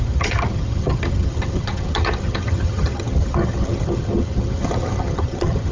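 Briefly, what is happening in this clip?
Light clicks and handling of a bullet being set on a .30-06 case and seated in a Hornady single-stage reloading press, with a few sharper knocks of the press stroke.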